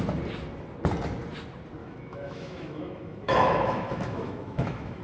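Punches landing on a hanging heavy punching bag: two quick thuds at the start and another about a second in. About three and a half seconds in comes a louder clattering knock with a brief ringing note.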